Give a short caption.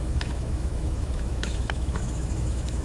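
Antlers of two sparring buck deer clicking and clacking together in irregular sharp knocks.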